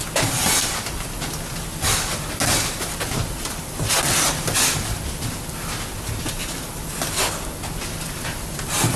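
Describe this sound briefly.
Boxing gloves landing during light sparring.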